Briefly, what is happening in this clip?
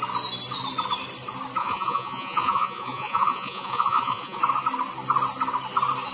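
Loud, steady insect chorus: a constant high-pitched shrill.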